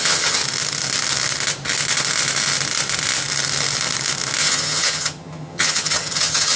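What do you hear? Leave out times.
Electric arc welding.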